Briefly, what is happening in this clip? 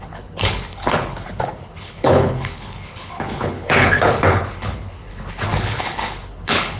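Handling noise from a plastic veterinary continuous syringe and its parts: irregular clicks, knocks and rustles as the pieces are handled and set down on a table. There is a quick run of small clicks early on.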